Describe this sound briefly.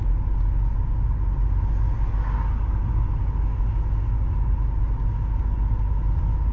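Steady low road and engine rumble of a car driving along a road, with a faint steady high hum. A few brief swells of noise come through along the way.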